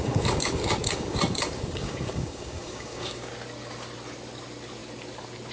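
Ceiling fan's pull-chain switch worked by hand: a quick run of about six clicks from the chain and switch, over the rush of air from the spinning blades. About two and a half seconds in the rush dies down, leaving the fan motor's steady low hum as the blades keep turning.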